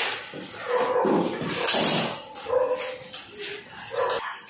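Clacks and rattles of a folding multi-jointed tile angle ruler being handled and laid out on a tiled floor, the loudest sharp clack about two seconds in. Between them come a few short squeaky whines.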